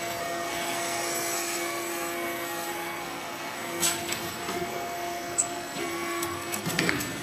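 Hydraulic briquetting press running: its hydraulic pump and motor give a steady humming whine, with two sharp knocks from the press, one about halfway and one later.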